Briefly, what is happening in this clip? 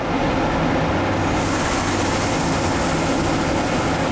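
Cleveland RTA Red Line heavy-rail car standing at the platform with its equipment humming steadily.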